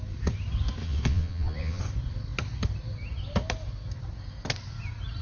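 Sharp chopping knocks, about six at uneven intervals, with faint short chirps between them.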